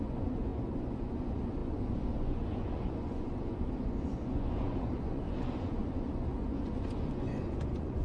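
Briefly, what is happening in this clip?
Car driving at highway speed: a steady, loud rumble of road, tyre and engine noise heard inside the cabin.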